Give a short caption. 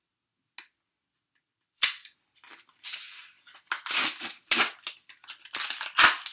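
Foil Yu-Gi-Oh booster pack wrappers crinkling and tearing as packs are opened by hand. The crackling comes in three spells separated by short pauses.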